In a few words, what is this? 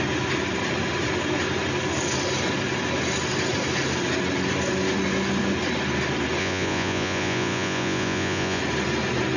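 angle grinder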